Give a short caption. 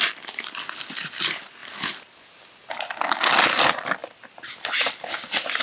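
Tent fabric and its stuff sack rustling and crinkling as they are pulled out and handled, in irregular bursts with a few short pauses.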